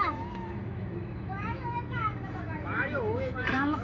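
Adults and children talking and calling out in the background, with several short stretches of voices and no clear words.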